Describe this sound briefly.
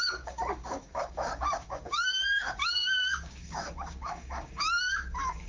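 Young Alaskan Malamute puppies whining and squealing.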